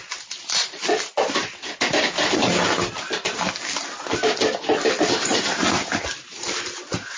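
Clear packing tape and plastic wrap being peeled and torn off a cardboard parcel box, crackling and crinkling in irregular bursts, then the cardboard flaps rustling as the box is opened.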